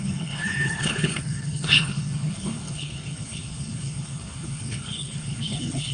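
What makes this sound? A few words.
animal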